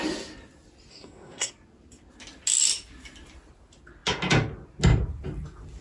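Metal clinks and knocks of a socket ratchet and long extension bar being handled and fitted onto a bath mixer tap's new valve to tighten it, a few separate short sounds with the loudest, deepest knock about five seconds in.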